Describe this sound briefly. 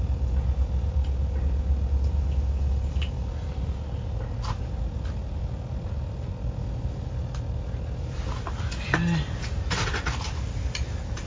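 Low steady rumble of wind on the microphone.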